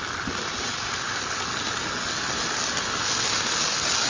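Food sizzling steadily on a hot flat-top griddle: fried rice, chicken and vegetables frying.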